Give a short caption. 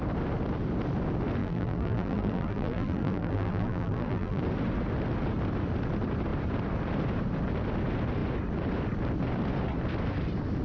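UTV driving along a sandy dirt track, its engine and tyre noise buried under steady, heavy wind buffeting on the vehicle-mounted microphone.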